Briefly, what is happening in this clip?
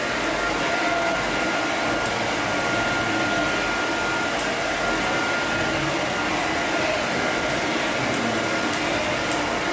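A motor running steadily with a thin constant whine, and a few faint snips of grooming scissors cutting fur.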